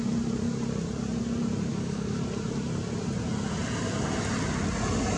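Steady motor-vehicle engine noise, with a low hum that fades about one and a half seconds in.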